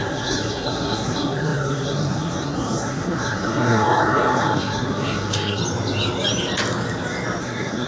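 Town ambience: a steady low hum of distant traffic and city noise, with small birds chirping. About three seconds in, a distant horn-like tone sounds for about a second, and two sharp clicks follow a little later.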